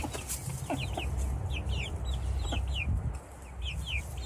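A mixed backyard flock of young hens calling: a steady string of short, high, falling peeps, two or three a second, with a few lower clucks.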